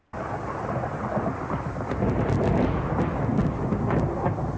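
Thunder rumbling loudly with sharp crackles over a steady rain hiss, starting abruptly about a third of a second in.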